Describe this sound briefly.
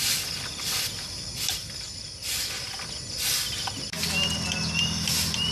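Female Fischer's lovebird making quick, irregular clicks.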